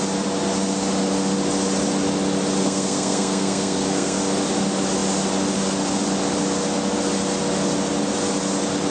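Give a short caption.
Air compressor running steadily, with the hiss of compressed air from a spray gun that comes and goes as the gun is triggered.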